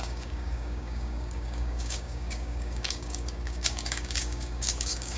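A foil trading-card booster pack being handled and pulled open at its seam: scattered light crinkles and clicks, busier in the second half, over a steady low hum.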